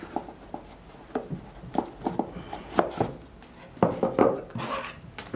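Handling of a new smartphone and its packaging: an irregular run of light clicks, taps and rustles as it is turned over and set down, with a louder click near the end.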